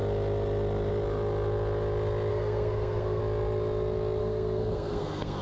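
Tillotson 212 single-cylinder four-stroke engine on a minibike running at wide-open throttle near top speed, holding a steady high note with wind rushing over the microphone. Near the end the note wavers slightly as the bike eases off.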